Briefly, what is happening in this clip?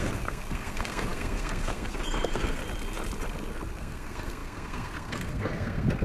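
Electric mountain bike descending a dirt trail: a steady rumble of tyres over rough ground and wind on the microphone, with the bike knocking and rattling over bumps throughout.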